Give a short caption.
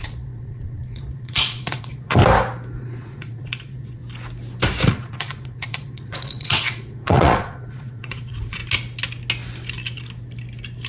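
Irregular clicks and clinks of cut glass pieces being handled and set down on a work table, over a faint steady hum.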